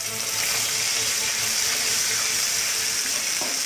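Pieces of marinated fish sizzling steadily and loudly in hot mustard oil in a kadhai as they are shallow-fried golden brown and turned over.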